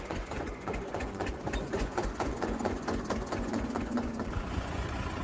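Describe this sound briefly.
Diesel engines of an Eicher 242 tractor and a Tata Sumo Gold running, with a quick, even knocking beat throughout.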